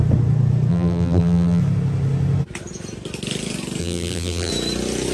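A vehicle engine running with a steady low hum, then, after a sudden cut about two and a half seconds in, a quieter engine whose pitch rises.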